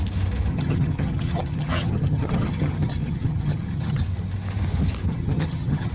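Pickup truck driving along a rutted dirt track, heard from its open bed: a steady low rumble with frequent knocks and rattles as it bumps over the ruts.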